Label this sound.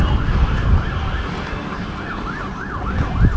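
siren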